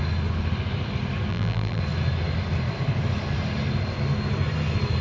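Diesel-electric locomotives of a loaded coal train working hard under heavy load, a steady low engine drone.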